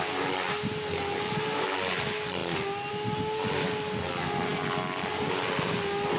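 SAB Goblin 500 electric RC helicopter in flight, a steady whine from its motor and rotor that wavers slightly in pitch, with several brief swells of whooshing noise, the strongest about two and two and a half seconds in.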